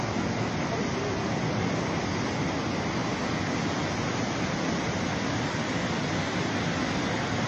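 Loud, steady rushing of a muddy flash-flood torrent pouring down a river channel and over the road.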